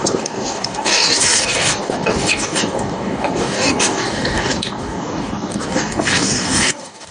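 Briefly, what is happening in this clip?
Food-preparation sounds: a simmering hot-pot broth bubbling.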